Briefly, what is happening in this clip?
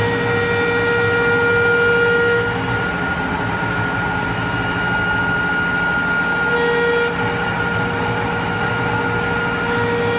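AKM1325 CNC wood router's spindle running with a steady high whine as the bit cuts a wood board. Other motor tones come in and drop out several times as the head moves.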